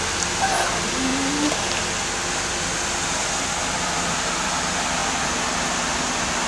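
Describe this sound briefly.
Steady, even background hiss of room tone.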